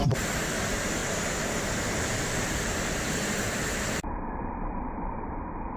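Steady hiss of rain falling at night during a thunderstorm. About three and a half seconds in it cuts to a duller, muffled rain noise.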